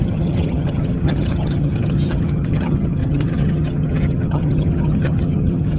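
Steady low rumble of wind and river water along the shore, with scattered light clicks.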